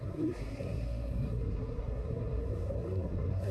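Steady low rumble of a car heard from inside the cabin, engine and road noise.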